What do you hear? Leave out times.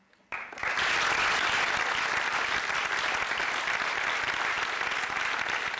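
Theatre audience applauding.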